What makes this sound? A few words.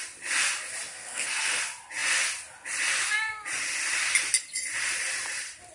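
cat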